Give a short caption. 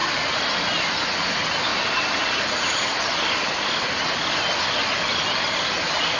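Outdoor pond ambience of insects.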